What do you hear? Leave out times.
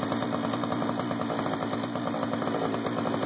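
Jonsered 2091 two-stroke chainsaw (93 cc) on a chainsaw mini mill, ripping a pine cant lengthwise with low-profile rip chain on a 20-inch bar. The engine runs at high revs throughout. Its pitch swoops up and down several times in the first part.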